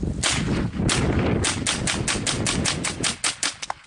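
Ruger 10/22 semi-automatic rimfire rifle fired rapidly: two single shots, then a fast, even string of about fifteen shots at roughly six or seven a second, stopping shortly before the end.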